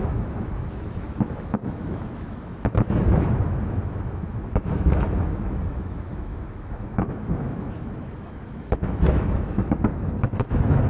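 Aerial fireworks shells bursting overhead: an irregular series of sharp bangs, some in quick clusters, each trailing into a low echoing rumble.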